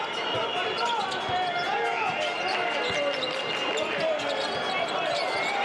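Live arena sound of a basketball game: a ball bouncing on the hardwood court now and then, under a steady chatter of crowd voices.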